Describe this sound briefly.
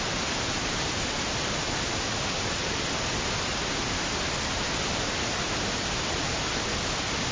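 Loud, steady static hiss with no speech under it.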